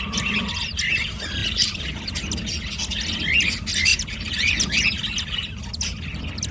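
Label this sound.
cockatiel chick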